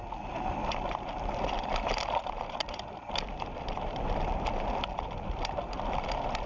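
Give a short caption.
Mountain bike descending a trail at speed: steady wind and tyre noise with frequent sharp rattles and clicks from the bike over rough ground, heard through a handlebar-mounted GoPro in its housing.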